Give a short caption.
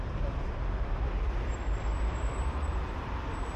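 City street traffic noise, with a motor vehicle passing and a heavy low rumble.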